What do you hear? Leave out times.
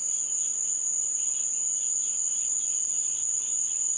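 Night insects, crickets or similar, singing in chorus: a steady high-pitched trill that pulses quickly and evenly.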